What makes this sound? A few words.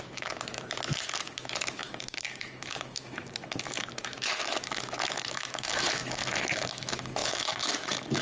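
card pack wrapper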